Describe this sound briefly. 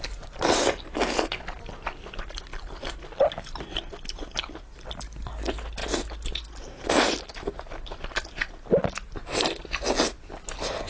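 Biting and chewing braised intestine rolls pulled from skewers, close to the microphone, with irregular chewing sounds and a few louder bites.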